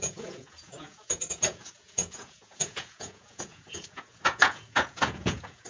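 Irregular wooden knocks and clicks as a softwood post is worked into a joint in a timber frame, wood striking wood. The knocks come thick and loudest about four and a half to five and a half seconds in.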